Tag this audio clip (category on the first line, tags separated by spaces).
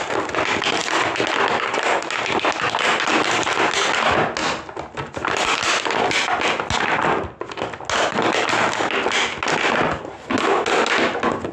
Sound effects > Objects / House appliances
plastic-detonations plastic-out Plastic-recycling